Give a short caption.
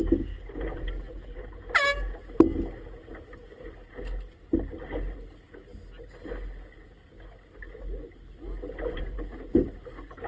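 Wind buffeting the microphone and small waves slapping against the inflatable tube of a rigid inflatable boat, with several sharp knocks.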